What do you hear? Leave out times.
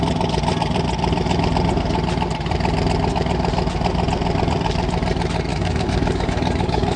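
A drag car's engine idling loudly and steadily at the starting line, with a rough, pulsing beat and its pitch wavering slightly now and then.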